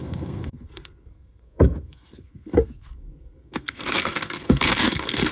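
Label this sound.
plastic bag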